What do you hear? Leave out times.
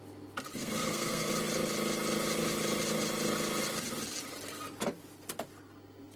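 Industrial sewing machine: its motor hums at rest.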